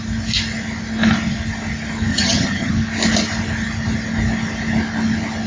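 Computer mouse clicking: a few sharp single clicks, then two quick double clicks, over a faint steady hum.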